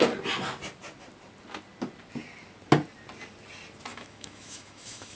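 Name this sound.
cat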